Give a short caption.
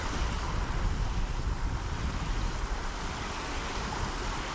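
River water rushing, a steady even wash.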